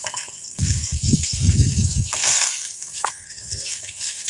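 Handling noise from picking brinjals off the plants into a plastic colander: irregular low rumbling thumps and rustling, with a sharp click about two and a half seconds in and a smaller one just after three seconds.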